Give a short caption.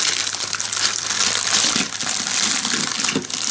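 Plastic packaging crinkling and rustling as a Plarail 500 Series Shinkansen toy train is taken out of its bag and box.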